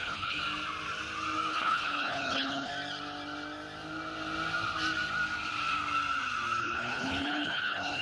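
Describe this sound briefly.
A car spinning donuts: its tires squeal without a break while the engine revs rise and fall over and over.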